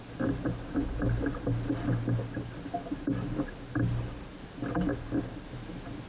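Irregular knocks, creaks and thumps on a small fishing boat over a low rumble, as an angler shifts about fighting a hooked fish on a bent rod.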